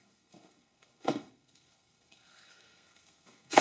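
Power cord being unwrapped by hand: a few short, faint rustles, one sharper rustle about a second in, and another short noise just before the end.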